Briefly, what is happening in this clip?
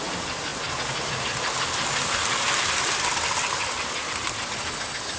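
American Flyer S-scale model train running on the layout's track: a steady mechanical running noise with hiss, swelling louder and fading back several times.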